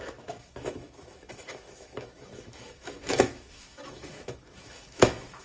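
Plastic packing straps on a cardboard carton being cut with a knife. Two sharp, loud snaps, one about halfway through and one near the end, come amid small clicks and rustling of the plastic strapping as it is handled.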